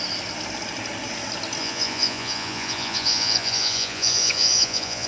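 Insects trilling in a high band that swells and fades, over a steady low hum of vehicle engines.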